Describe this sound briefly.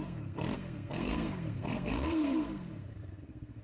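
A Yamaha R3's parallel-twin engine, breathing through an Akrapovic slip-on muffler, idles steadily.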